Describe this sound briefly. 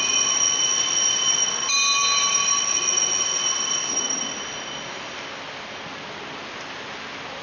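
Altar bells rung at the elevation of the host during the consecration.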